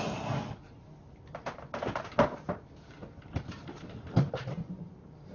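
A short hiss at the start, then a run of irregular clicks and knocks of plastic being handled as a power cord is unplugged and the snap-on lid of a plastic bucket is pried off.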